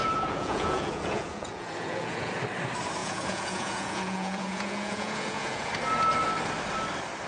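Electric tram running along its rails: a steady mechanical rumble with a few brief high-pitched tones over it.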